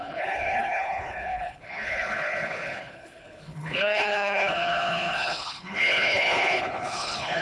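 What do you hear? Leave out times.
Sheep bleating over and over.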